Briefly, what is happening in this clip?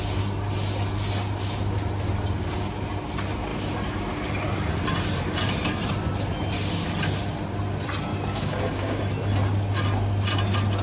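Automatic tea sachet packing machine running: a steady motor hum under repeated clicks and knocks of its moving parts and short hisses of air.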